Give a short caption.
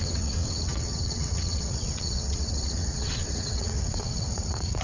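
Steady high-pitched chirring of field insects, with a low rumble underneath and a few faint clicks.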